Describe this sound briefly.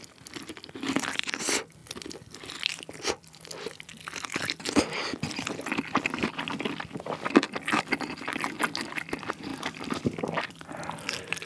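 Close-miked eating sounds: irregular crunchy bites and chewing of a fried chicken-skin dumpling coated in spicy sauce.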